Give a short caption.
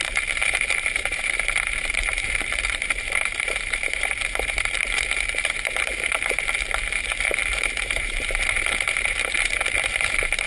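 Underwater reef ambience picked up by the submerged camera: a steady hiss with dense, irregular clicking and crackling throughout.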